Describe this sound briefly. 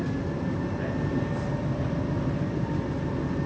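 Cabin sound of a 1976 city bus driving slowly: its engine runs steadily under the floor with body and window rattle, and a faint high whine is held throughout.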